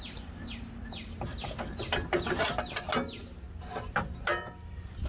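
Metal clinks and knocks as the Honda Accord's front brake caliper and steering knuckle are handled, sharpest about three and four and a half seconds in. A bird calls through the first half in a quick run of short falling notes.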